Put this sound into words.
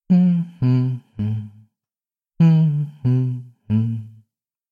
Sound effects > Human sounds and actions
Me, just buzzing around.
buzzing, just, Me